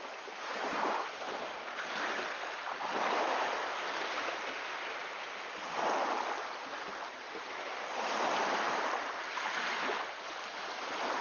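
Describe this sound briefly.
Small waves washing in on a sandy beach.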